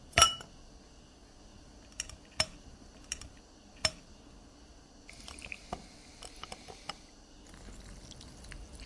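Ice balls dropped into a tall drinking glass: one sharp clink with a short glassy ring, then several lighter clinks. From about halfway, sparkling water is poured over the ice and fizzes and crackles, and near the end a second liquid, butterfly pea flower tea, is poured in.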